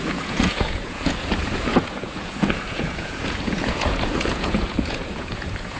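Mountain bike descending a dirt singletrack at speed: tyres rolling over the dirt, with frequent sharp knocks and rattles from the bike over bumps, and wind rushing over the microphone.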